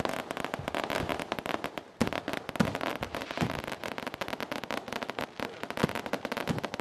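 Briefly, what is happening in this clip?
Aerial fireworks going off overhead.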